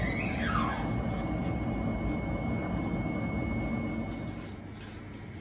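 Steady low mechanical rumble with a faint, thin, high steady whine over it; the rumble eases off about four and a half seconds in.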